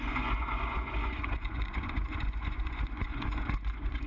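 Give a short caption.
Wind buffeting the action camera's microphone in a steady low rumble, mixed with the noise of a mountain bike rolling over a dirt singletrack trail.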